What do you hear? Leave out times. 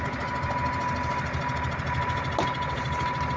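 Wheel loader's diesel engine idling steadily, with several sharp knocks of rocks being set down on stones.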